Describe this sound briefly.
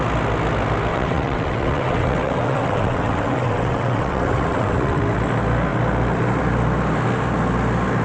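Two Mahindra Arjun 555 tractors' diesel engines running steadily together under heavy load, pulling one mouldboard plough deep through hard ground.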